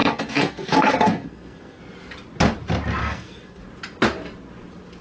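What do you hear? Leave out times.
Kitchen utensils clattering and knocking: a spatula stirring in a frying pan.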